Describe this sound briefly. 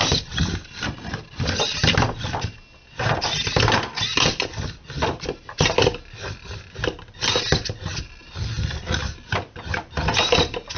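Antweight combat robot driving in stop-start spurts on a wooden board: its small drive motors whir while its plastic body scrapes and rasps on the wood.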